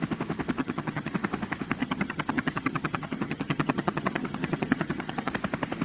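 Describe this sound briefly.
Multirotor drone's propellers and motors running steadily, heard through the camera on the drone itself, with a fast flutter and a faint high whine.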